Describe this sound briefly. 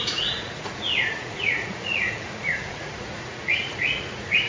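Caged songbird chirping over and over: quick runs of short, high notes that sweep downward, with a few sharper, louder calls in between, over steady background noise.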